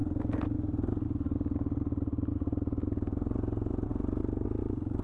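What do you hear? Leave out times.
Honda CB500X's parallel-twin engine running steadily at an even pace on a rough dirt track, with scattered short knocks and clatter as the bike rides over the ruts.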